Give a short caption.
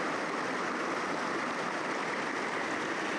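Shallow river water rushing and splashing over rocks: a loud, steady rush.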